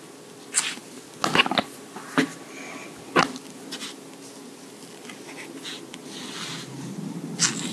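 Fine-tip Micron ink pen scratching across drawing paper while lining, with a few sharp clicks, the loudest about one and a half seconds in and again a couple of seconds later.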